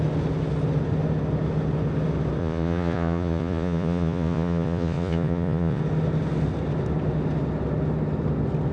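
Motorhome driving at a steady cruising speed, heard inside the cab: a steady engine drone over an even rush of tyre and wind noise.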